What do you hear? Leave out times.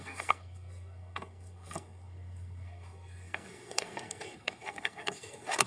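Hands working a blower motor resistor block and its plastic wiring connector in a tight spot under a dashboard: scattered plastic clicks, rubbing and scraping.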